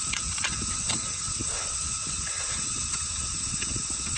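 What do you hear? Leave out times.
Crab shell cracking and chewing as a steamed crab is eaten by hand.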